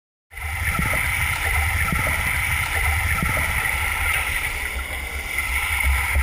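Stream water recorded underwater: a muffled low rumble of flowing water under a steady hiss, with a few soft knocks scattered through it. It starts abruptly about half a second in.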